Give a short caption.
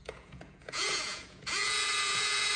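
The small electric motor and gears of a repaired excavator's track drive, run to test the newly fitted track chain. A few clicks come first.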